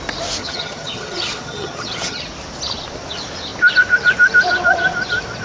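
Birds chirping in short, high notes, with an even run of about a dozen quick calls at one pitch lasting about two seconds, starting a little past the middle.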